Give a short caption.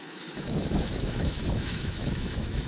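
Stick-welding arc from a ZENY 160 A DC inverter welder burning a 1/8-inch E7018 rod at about 105 amps on a 120 V, 15 A circuit.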